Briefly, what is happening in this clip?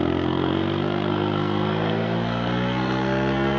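Vespa PTS scooter's two-stroke single-cylinder engine running under way, its pitch rising and easing off with the throttle.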